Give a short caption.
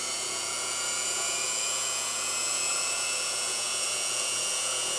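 Brushed electric motor belt-driving a homemade generator, its whine rising slowly in pitch as it gains speed over a steady low hum.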